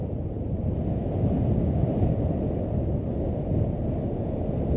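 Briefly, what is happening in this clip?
Wind rushing over the microphone of a camera on a paraglider in flight.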